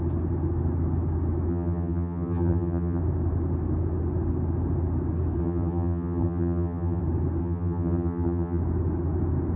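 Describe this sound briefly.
Steady, unchanging drone of a Boeing 737 MAX 8's engines and airflow heard inside the passenger cabin, heaviest in the deep low end.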